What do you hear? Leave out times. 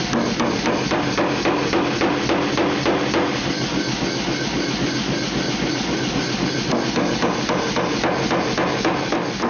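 Power hammer forging a red-hot square steel bar.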